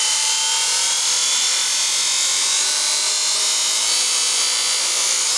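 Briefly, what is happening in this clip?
ME-1003 brushed DC motor of an electric motorcycle spinning unloaded with no chain, throttled up slowly.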